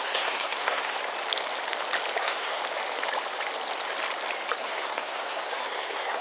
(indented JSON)
{
  "title": "Ottawa River, Gatineau, QC, Canada - Ottawa River, end of winter",
  "date": "2016-04-05 10:00:00",
  "description": "Ottawa River with many ice crystals sloshing about along the shore. Also robins and other birds singing. Zoom H2n with highpass filter post-processing.",
  "latitude": "45.41",
  "longitude": "-75.77",
  "altitude": "56",
  "timezone": "America/Toronto"
}